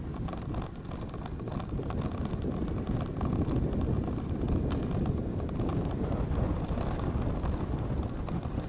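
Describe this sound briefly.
Wind buffeting the microphone of a camera on a moving bike.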